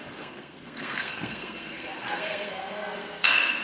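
A sharp, loud clack with a brief ringing about three and a half seconds in: a cue-pushed game disc striking another disc on a wooden hall floor. Quiet voices murmur before it.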